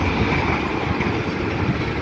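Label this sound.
reversing alarm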